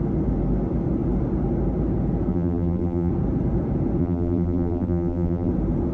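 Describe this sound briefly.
Steady, low cabin noise of a jet airliner in flight, the even rush of engines and airflow heard inside the cabin.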